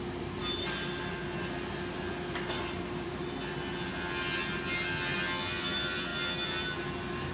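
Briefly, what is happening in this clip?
Striebig vertical panel saw running with a high-pitched whine.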